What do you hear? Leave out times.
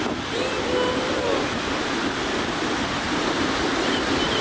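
Pacific Ocean surf breaking on a sandy beach: a continuous wash of waves that swells and eases a little.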